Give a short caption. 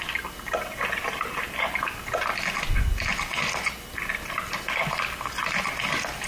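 Wet squelching of fingers squeezing and kneading chunky sauce in a glass bowl, in irregular bursts with short pauses.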